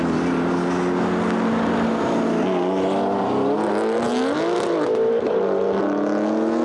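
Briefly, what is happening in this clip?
Two cars accelerating hard away in a drag race.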